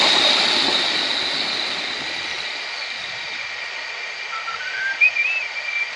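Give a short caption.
Angle grinder just switched off after cutting a granite slab.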